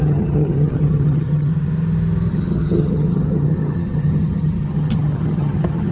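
Motorcycle engine running steadily under way, heard from the rider's position, with wind and tyre noise over it. A few short sharp ticks come in near the end.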